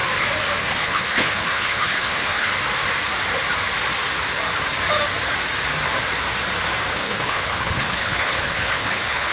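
Steady, dense din of thousands of broiler chickens crowded in a poultry house, their many short calls blurring into a continuous hiss-like wash. A single sharp click about one and a half seconds in.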